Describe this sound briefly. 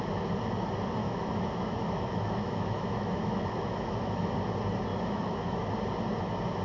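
Kitchen range hood exhaust fan running with a steady, unchanging whir.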